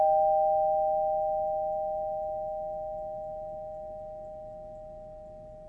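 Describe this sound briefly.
Two-tone doorbell chime.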